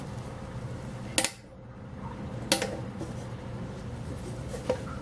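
Three sharp clicks and knocks as a sheet-metal electrical enclosure and its fittings are handled, the first about a second in, over a low steady hum in a small room.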